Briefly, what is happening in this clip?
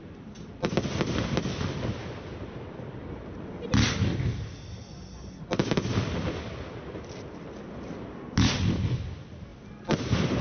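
Fireworks display: about ten loud bangs of shells bursting, some single and some in quick clusters of two or three, each trailing off in a low rumbling echo.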